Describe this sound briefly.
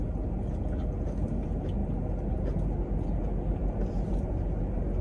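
Steady low rumble of a running car heard from inside the cabin.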